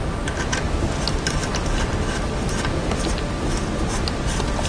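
Light, scattered clicks and ticks of a hex driver and small countersunk screws against an RC car's motor mount and chassis parts during hand assembly, starting about half a second in and growing more frequent toward the end.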